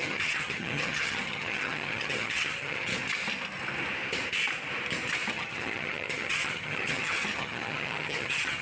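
Automatic pouch packing machine running: a steady mechanical din with a quick, uneven run of clicks and clacks as its sealing and cutting jaws cycle and finished pouches drop out.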